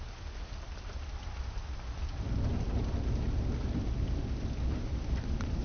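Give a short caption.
Steady rain falling.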